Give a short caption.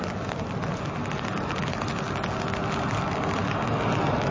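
Airbus A330 airliner's jet engines on final approach with gear down, a steady rushing roar growing louder as the aircraft nears.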